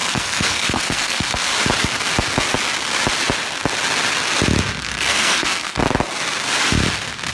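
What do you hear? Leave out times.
Consumer fireworks cake ("Titan") firing shot after shot: a continuous hiss of launches thick with crackling and popping. It starts abruptly.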